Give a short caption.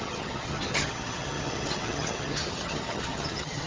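Steady barn background noise with scattered sharp clicks and knocks from Holstein cows' hooves on the concrete alley of a freestall barn.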